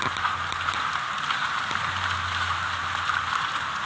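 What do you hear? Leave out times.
Motorboat under way at slow speed.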